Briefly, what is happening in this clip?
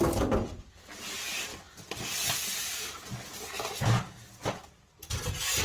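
A printer in its clear plastic bag being worked out of its carton: the plastic crinkles and rustles and rubs against the cardboard and packing pieces.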